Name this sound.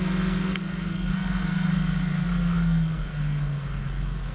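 car engine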